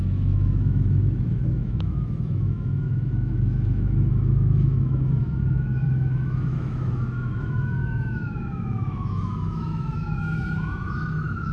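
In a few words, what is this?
siren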